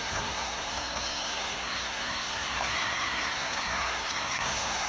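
Steady, even outdoor hiss with no distinct events, only a few faint ticks.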